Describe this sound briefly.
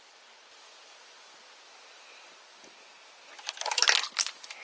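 Handling noise as a handheld multimeter and its test leads are picked up and moved.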